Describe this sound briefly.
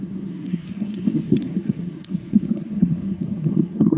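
Muffled underwater noise picked up by a phone sealed in a waterproof case: a steady low rumble with irregular knocks and thumps.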